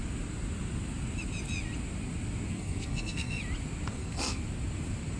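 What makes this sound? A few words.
animal call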